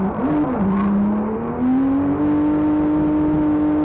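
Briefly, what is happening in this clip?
Turbocharged BMW E30 race car's engine, heard from inside the cabin, revving up and down in quick throttle blips.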